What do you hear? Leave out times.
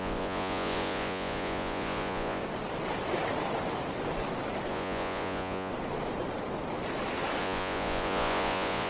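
Sea surf washing onto a beach.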